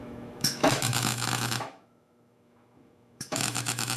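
MIG welder arc crackling and buzzing as small steel strap tabs are tack-welded onto a steel frame, in two bursts of about a second each.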